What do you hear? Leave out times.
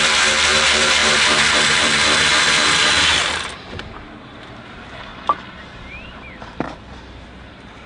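Cordless ratchet motor spinning out the brake caliper's slide pin bolts: three short bursts.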